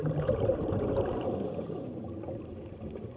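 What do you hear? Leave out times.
Scuba regulator exhaust bubbles heard underwater.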